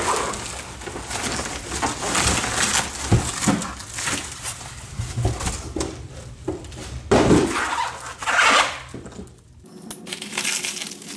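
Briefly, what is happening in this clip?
Plastic bubble wrap crinkling and rustling as hands handle it and pull it off a wrapped object, full of small crackles.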